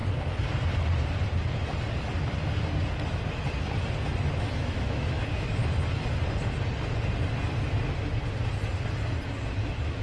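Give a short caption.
Freight train cars rolling past at close range.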